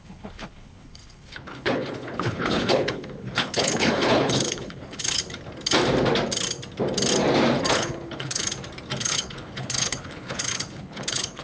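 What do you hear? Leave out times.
Ratchet tie-down being cranked tight to secure a load on a trailer.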